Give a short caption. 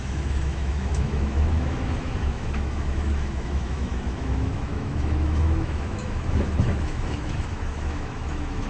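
Inside a city town bus: a steady low engine rumble, with a drivetrain whine that rises in pitch each time the bus pulls away and accelerates, several times over.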